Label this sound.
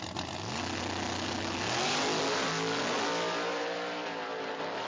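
car engine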